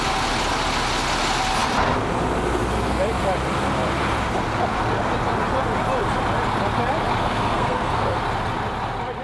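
City street ambience: steady traffic noise with a low engine hum and faint voices, fading out at the end.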